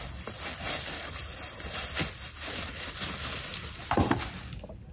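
Footsteps rustling through dry fallen leaves, then one sharp wooden clunk about four seconds in as a cut log is dropped onto a pile of split firewood. The sound cuts off suddenly just before the end.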